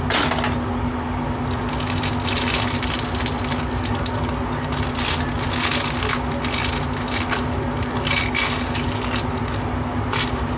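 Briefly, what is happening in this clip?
Clear plastic sleeve of a Rotring Tikky mechanical pencil crinkling in the hands, with scattered small clicks and taps as the pencils are handled, over a steady low hum.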